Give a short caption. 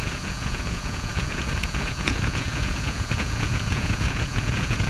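Motorboat engine running steadily at speed while towing a water skier, with the rush of churning wake water; it grows gradually louder.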